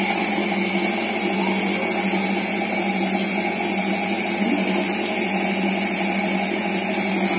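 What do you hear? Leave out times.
Reverse-osmosis purifier's booster pump running with a steady hum.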